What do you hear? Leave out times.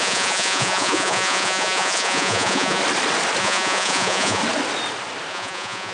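Steady rush of a shallow, rocky river current.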